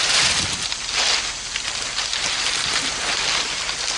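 Dry leaf litter and sticks rustling and crackling irregularly as they are gathered and handled, with a louder rustle about half a second in and another about a second in.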